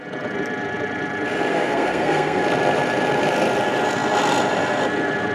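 Axminster AW285PD bench pillar drill running with a steady motor whine as a 6.5 mm brad point bit bores through a small wooden block. The cutting noise grows louder about a second in and eases off near the end.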